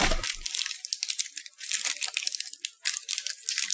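Mini KitKat wrappers crinkling and rustling as they are handled and sorted by hand. The crinkling comes in three spells and is loudest at the start.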